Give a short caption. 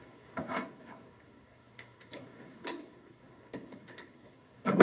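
Light clicks and taps of a small metal retaining bracket and screw being handled on a light fixture's metal frame.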